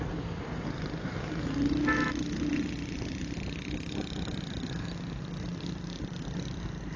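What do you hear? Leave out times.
Small motorcycle engines running steadily on the move in street traffic.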